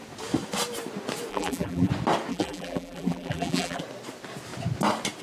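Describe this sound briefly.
Handling noise: scattered soft knocks, thumps and rustles as stuffed toys are moved about on a carpet and the camera is jostled.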